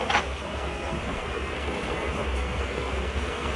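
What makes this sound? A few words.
bulldozer engine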